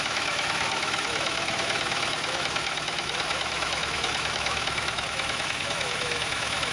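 Ford Model T four-cylinder engine running at a steady idle on a bare chassis, a rapid even firing rhythm.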